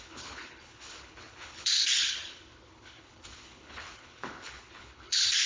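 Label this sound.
clicker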